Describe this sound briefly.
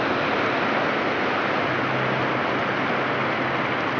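Surf washing up a beach.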